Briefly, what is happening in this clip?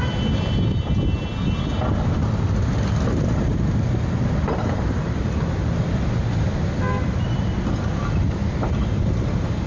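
Steady street traffic rumble.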